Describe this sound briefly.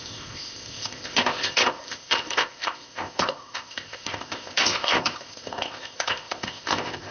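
Circuit breakers in a breaker panel being pulled off and snapped back into place.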